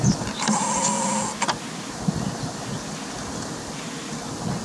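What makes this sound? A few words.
zoom motor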